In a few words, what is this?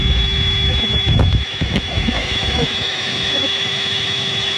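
honeybees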